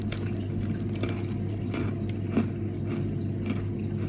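Chewing a small, hard Cookie Time cookie with the mouth closed: faint, regular crunches about two to three a second, with one louder crunch a little past halfway.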